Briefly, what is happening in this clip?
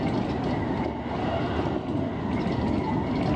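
Seibu 30000 series electric commuter train running steadily along the track, heard from inside the front car: an even rumble of wheels on rail with a faint whine that holds a steady pitch.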